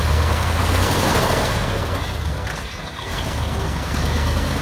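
A real concrete mixer truck's engine running with a steady low rumble, dipping a little about two and a half seconds in and then picking back up.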